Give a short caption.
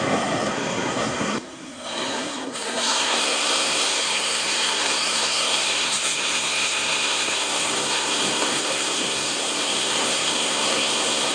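Oxy-fuel cutting torch hissing as it burns a hole through a steel frame rail.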